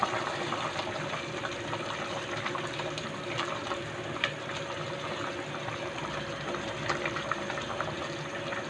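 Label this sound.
boiling soup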